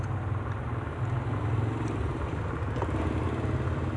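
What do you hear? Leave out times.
A steady low mechanical hum.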